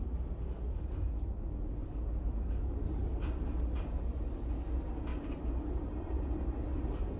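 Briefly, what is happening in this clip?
Freight train cars rolling past at close range, heard from beside the rail.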